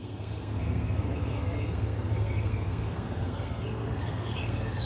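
A steady high-pitched insect-like trill over a low steady hum, fading in at the start, with a few quick falling chirps near the end.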